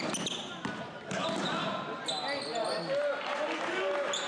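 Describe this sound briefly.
Basketball game in a large echoing gym: the ball bouncing on the hardwood court, with short high sneaker squeaks and players and spectators talking and shouting throughout.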